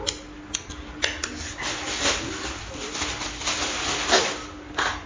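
Crunching and crackling of crab shell being eaten, with a few sharp clicks before it. A steady low hum runs underneath.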